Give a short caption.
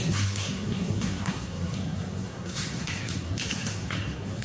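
Scattered light taps and clicks of money being handled and sorted by hand, over a steady low hum.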